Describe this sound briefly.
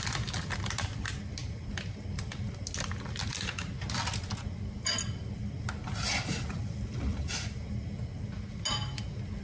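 Kitchen handling sounds.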